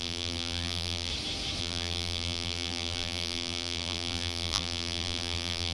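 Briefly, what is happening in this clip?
A steady chorus of insects shrilling, a fine pulsing buzz, over a low rumble.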